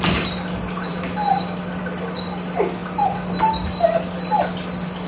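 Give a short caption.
A big puppy whimpering at a baby gate: a string of short, high-pitched whines and small falling squeaks.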